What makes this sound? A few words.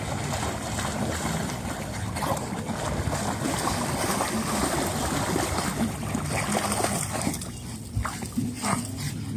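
dog splashing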